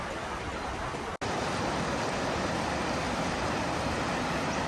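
A shallow, rocky river rushing steadily over stones, an even hiss of water. It cuts out for an instant about one and a half seconds in and comes back slightly louder.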